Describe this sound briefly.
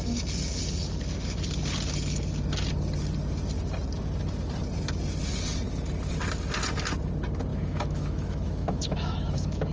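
Takeout food packaging rustling and crinkling with scattered clicks and scrapes as it is opened and handled, over a steady low hum inside a parked car.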